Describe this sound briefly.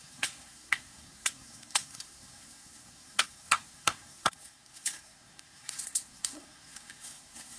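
Wood campfire crackling.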